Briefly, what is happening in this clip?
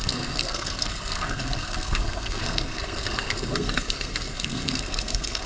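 Water sloshing and rushing around a camera held underwater.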